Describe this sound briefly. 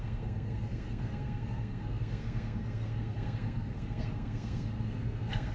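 Steady low rumble of a gym's background noise, with a few faint clicks.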